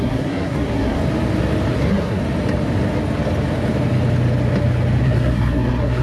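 Truck engine and road noise heard inside the cab while driving. The low engine hum drops back after the start and comes up strongly again about four seconds in, as the engine is put back under load.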